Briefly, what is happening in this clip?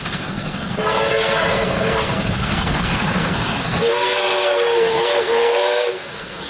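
Double-headed steam locomotives, NSW 59 class 5917 and Victorian R class R766, passing with a train.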